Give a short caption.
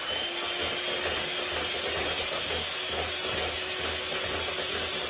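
Electric hand mixer beating egg, sugar and yogurt cake batter in a glass bowl.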